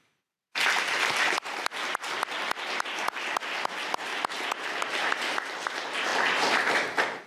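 Audience applauding, starting about a second in. One close clapper's sharp claps stand out at about three a second, and the applause fades out near the end.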